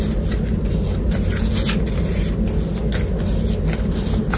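A stack of puzzle sticker sheets being flipped through by hand: quiet rustling with many small flicks and ticks as the sheets slide over each other.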